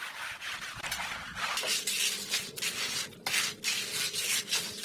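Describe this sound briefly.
Hand tools scraping on wet concrete and gravel, many short rough scrapes one after another as the slab is spread and levelled with a trowel and straightedge.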